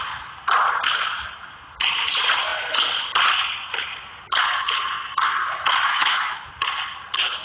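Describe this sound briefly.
A basketball dribbled repeatedly on a hardwood gym floor: a run of sharp, irregular bounces, each ringing on in the hall's echo.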